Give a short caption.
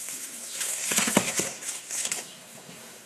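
Kitten playing with a wand toy on a leather armchair: soft, irregular rustling and scuffing with scattered clicks, and a few louder knocks.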